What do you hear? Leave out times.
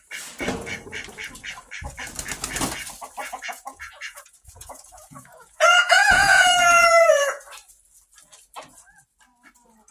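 Barn chickens clucking in a quick, steady rhythm.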